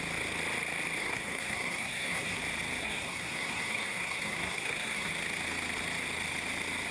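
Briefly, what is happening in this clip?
Helicopter running on the ground with its main rotor turning.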